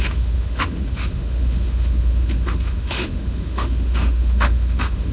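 Fine-nibbed Esterbrook Estie fountain pen writing on notebook paper: faint, irregular scratches of the nib strokes, over a low steady hum.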